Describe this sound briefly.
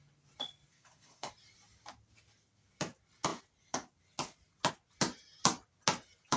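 Boxing reflex ball on a headband cord being punched over and over.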